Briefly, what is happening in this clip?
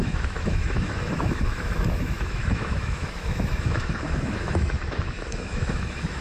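Mountain bike riding over a rough, rocky dirt trail: tyres rumbling on loose ground and the bike rattling and knocking over bumps, with wind buffeting the microphone.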